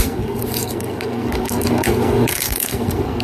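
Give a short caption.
Plastic wrapper being torn and peeled off an L.O.L. Surprise! toy ball, heard as short, scattered crinkling tears.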